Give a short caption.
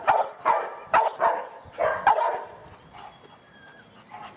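A dog barking and yipping over and over in quick runs.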